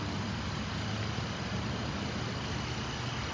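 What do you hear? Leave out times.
Steady low rumble of idling vehicle engines and road traffic.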